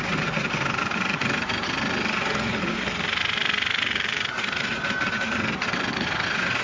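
Wood lathe spinning a coconut-wood blank while a hand-held turning tool cuts into it: a steady, rough cutting noise over the machine's running.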